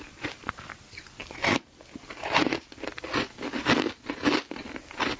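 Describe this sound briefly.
Blocks of shaved ice dusted with matcha powder being bitten and chewed.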